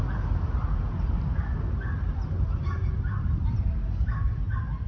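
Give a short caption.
Short, irregular animal calls over a steady low rumble.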